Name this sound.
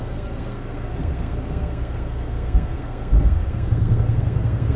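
bus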